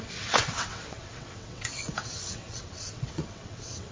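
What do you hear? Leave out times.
A Siberian husky puppy moving on a wooden floor: scattered light taps, clicks and a scuff, with a few short, very high-pitched squeaks.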